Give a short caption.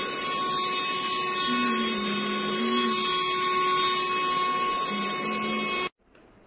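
KADONIO cordless handheld vacuum cleaner's motor running with a steady high whine.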